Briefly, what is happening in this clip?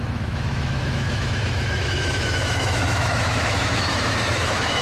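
Passenger train running on the rails.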